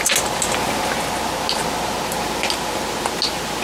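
A few faint, scattered handling clicks and taps, about half a dozen over four seconds, as a night vision unit or camera is handled to adjust its focus.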